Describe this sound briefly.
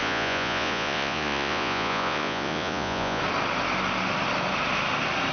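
Fire brigade vans and a fire engine driving past one after another, their engines running and swelling louder as each vehicle goes by.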